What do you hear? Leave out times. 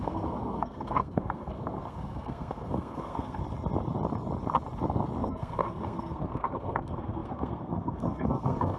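YT Capra mountain bike riding fast down a dirt and gravel trail: wind rushes over the camera microphone and the tyres run over the ground, with occasional sharp knocks as the bike rattles over bumps.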